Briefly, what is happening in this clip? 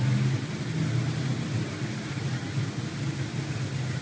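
A steady low motor-like hum that wavers slightly in level, with faint rustling as fabric is spread out by hand.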